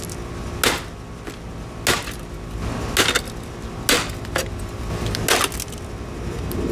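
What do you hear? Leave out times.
Damaged Black & Decker blender base, still plugged in.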